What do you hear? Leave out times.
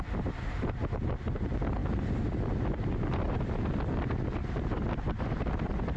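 Steady, loud wind rush buffeting the microphone of a camera on a moving road bicycle.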